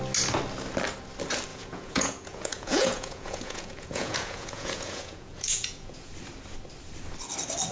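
Rummaging through a handbag: rustling, with small clicks and knocks as the things inside are moved about.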